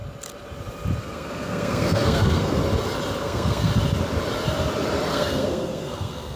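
An EN78A electric multiple unit passing at speed. The rush of wheels on rail and moving air swells to a peak as it goes by, then fades away.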